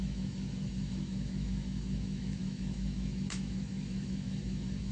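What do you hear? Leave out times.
Steady low hum of room tone.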